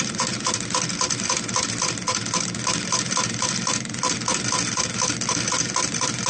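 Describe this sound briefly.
Hog Stirling engine running and driving a Wilesco tin woodcutter toy by a rubber belt.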